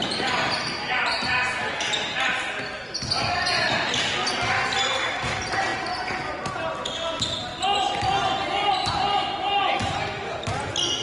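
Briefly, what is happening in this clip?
Basketball dribbled and bouncing on a hardwood gym floor during a game, with players and spectators calling out in the echoing hall.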